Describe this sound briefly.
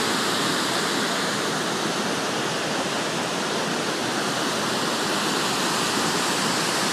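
Great Falls of the Passaic River in heavy flow.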